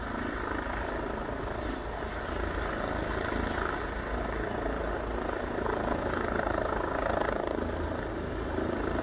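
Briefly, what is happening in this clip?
Medical helicopter taking off from a rooftop helipad and flying overhead.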